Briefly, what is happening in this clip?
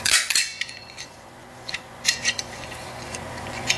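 KLOM manual lock pick gun snapping in a brass deadbolt cylinder, fired in five bursts of sharp metallic clicks with pauses between.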